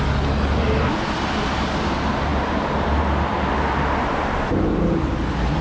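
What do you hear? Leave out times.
Busy road traffic: cars passing close by with steady tyre and engine noise.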